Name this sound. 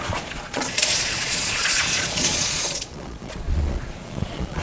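water tap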